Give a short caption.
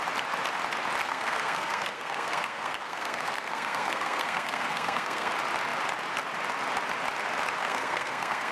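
Large crowd applauding, dense, sustained clapping.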